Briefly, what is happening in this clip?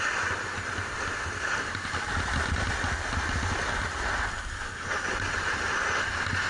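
Skis sliding and scraping over groomed snow on a downhill run, with wind rumbling on the action camera's microphone. The scrape drops away briefly several times.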